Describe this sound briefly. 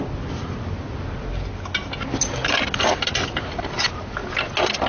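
Intake manifold being set down and positioned on a 7.3 IDI diesel engine: metal clinks and knocks of the manifold and its bolts against the heads.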